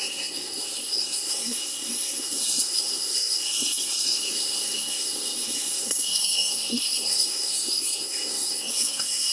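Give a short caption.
Enchen Blackstone 3 rotary electric shaver running against the skin, its steady motor hum mixed with the fine crackle of its three floating heads cutting stubble on the neck and cheek.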